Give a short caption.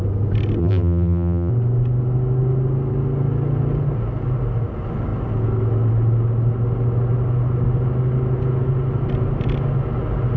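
Car engine and tyre noise heard from inside the cabin while driving: a steady low rumble.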